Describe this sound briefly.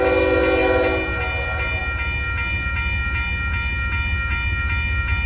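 Air horn of a GE ES44AC diesel locomotive leading a freight train, sounding a series of long blasts (about three loud ones and a fainter one) as the train approaches. Beneath it, the rumble of the diesels grows steadily louder.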